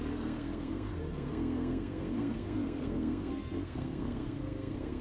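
Trail motorcycle engine running under load, its pitch rising and falling as the throttle is worked, with some clattering from the bike.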